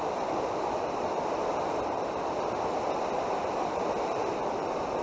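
Steady, unbroken rush of flowing water, even in level throughout.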